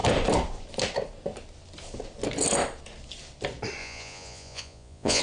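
Metal hand tools and iron pipe fittings clinking, knocking and scraping against a workbench as an air-line oiler is handled and gripped with pliers to unscrew it. The sound comes as a run of separate knocks and short scrapes.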